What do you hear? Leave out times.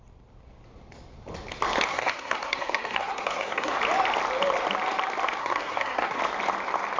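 Audience applauding.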